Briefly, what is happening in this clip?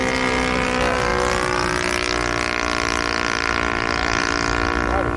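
Radio-controlled model T-28 airplane flying by.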